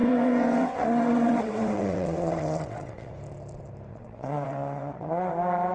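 Rally car engine held at high revs with a quick break about half a second in, then the revs falling away and quietening. About four and a half seconds in it accelerates hard again, the revs climbing, dropping at a shift and climbing once more.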